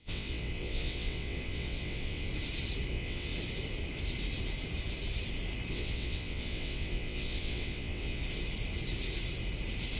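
Night insect chorus of crickets and katydids: a steady high-pitched chirring that swells and fades every second or two, over a low even rumble.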